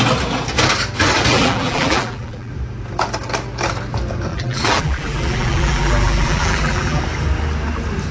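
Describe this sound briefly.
Ice cubes clattering into a clear plastic cup as they are scooped and tipped in. They come in several bursts.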